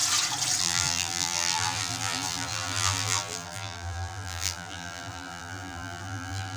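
Milk pouring from a plastic pouch into an empty aluminium pressure cooker, a splashing pour that stops about three and a half seconds in.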